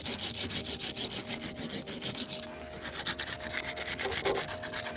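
Rusty metal blade scraped rapidly back and forth in a joint between the bricks of a brick oven's arch, a harsh rasping of quick strokes. It pauses briefly about two and a half seconds in, then resumes and stops just before the end.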